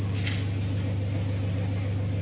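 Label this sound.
dishwasher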